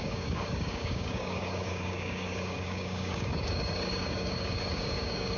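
Small restroom exhaust fans with blades about 10 cm across, running with a steady low hum. A thin high whine comes in about three and a half seconds in.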